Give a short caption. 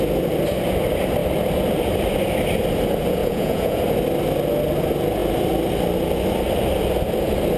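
Rental go-kart engines running hard, the engine pitch rising and falling through the corners, heard close up from the driver's helmet.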